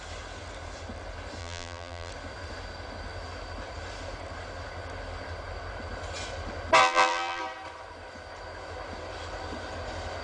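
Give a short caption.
Diesel freight locomotive's horn sounding repeatedly.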